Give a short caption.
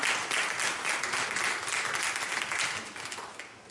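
Mourners applauding, many hands clapping at once.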